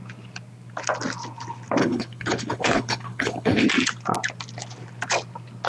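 Palette knife scraping and smearing modeling paste across a plastic stencil on a canvas: a run of faint, short, irregular scrapes.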